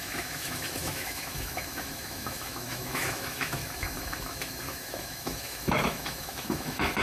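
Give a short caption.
Thick tomato stew with chicken gizzards simmering in a stainless steel pan, a steady fine bubbling and popping.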